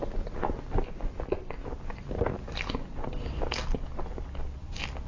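Close-miked chewing of a soft, cream-covered pancake: a dense run of short, irregular mouth clicks and smacks.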